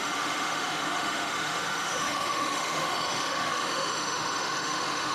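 Electric hot-air charcoal lighter running with a steady blowing hum and whine, its fan driving hot air into lump charcoal to light it.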